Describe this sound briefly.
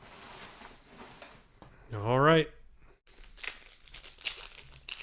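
Cellophane wrap and cardboard of a trading-card box crinkling and tearing as it is opened, with cards being handled and stacked in irregular rustles and clicks.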